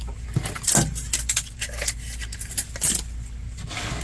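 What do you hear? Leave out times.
Scattered sharp clicks and light taps of a steel tape measure being handled on and off a pine board.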